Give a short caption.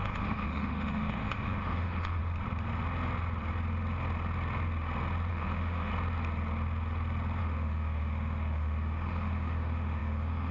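Sport quad (ATV) engine running hard under load on sand. It holds a steady pitch for most of the time.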